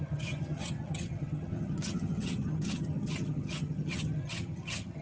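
Hand scaler scraping the scales off a large katla fish in quick repeated strokes, about three a second. Under it runs a low engine hum, loudest in the middle and fading near the end.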